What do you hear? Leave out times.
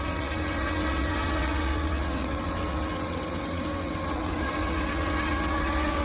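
Radio-controlled scale model Coast Guard helicopter flying low, its motor and rotors making a steady buzzing whine that wavers slightly in pitch.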